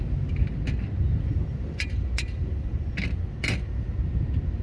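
Steady low wind rumble on the microphone, with four sharp clicks between about two and four seconds in.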